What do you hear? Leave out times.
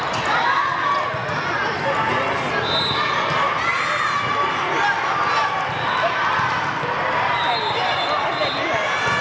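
Volleyballs being hit and bouncing, over a steady babble of many players' and spectators' voices and shouts in a large echoing hall.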